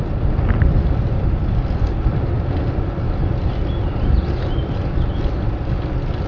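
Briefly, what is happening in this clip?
Steady low rumble of wind buffeting the microphone and city street traffic, heard from a moving bicycle, with a few faint clicks scattered through.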